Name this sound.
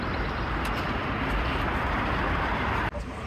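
traffic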